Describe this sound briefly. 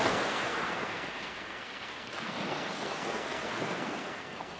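Ocean surf: waves washing in and receding.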